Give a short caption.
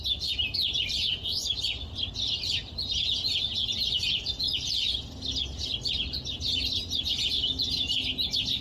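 A dense dawn chorus of many birds chirping and twittering all at once, a continuous loud chatter with no gaps. A low steady rumble runs underneath.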